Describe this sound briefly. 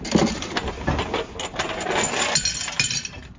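Handling noise of salvaged tableware and packaging: metal cutlery clinking against a tray, and cardboard boxes and plastic wrap rustling and scraping, with frequent irregular knocks and clatters.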